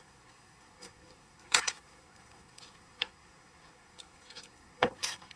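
Scattered light clicks and metallic taps as a small blade and a metal hinge leaf are set and worked against the walnut cabinet side while marking out a hinge mortise. The two loudest clicks come about two seconds in and again about five seconds in.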